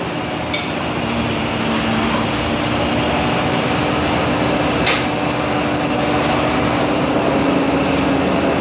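Steady hum of a longliner's engine and deck machinery running, with a few sharp clanks over the top near the start, about halfway, and twice near the end.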